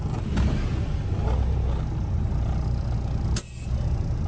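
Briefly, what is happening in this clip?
Kenworth dump truck's diesel engine running steadily.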